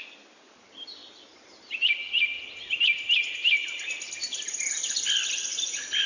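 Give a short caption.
Several songbirds singing, with quick chirps and trills overlapping in a busy, high-pitched chorus that thins out briefly now and then.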